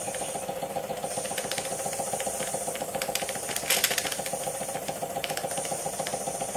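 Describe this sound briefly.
Wilesco model steam engine with a vertical boiler running steadily at speed, a rapid even mechanical patter.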